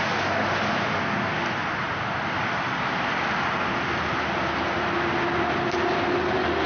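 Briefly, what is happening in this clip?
A passing vehicle.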